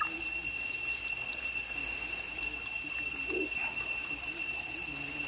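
A steady high-pitched insect drone, with soft squelching as hands scrub live eels in a pan of muddy slurry.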